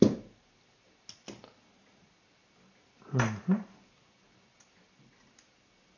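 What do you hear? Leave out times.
Small metal clicks and clinks from a precision screwdriver and the lens's metal barrel parts being handled while tiny screws are taken out.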